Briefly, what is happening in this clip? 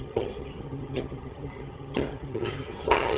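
A metal spoon clinking and knocking against a steel cooking pot and bowl: a handful of separate knocks.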